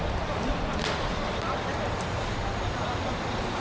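A football being kicked gives a sharp knock about a second in, followed by two fainter knocks, over a steady low background rumble.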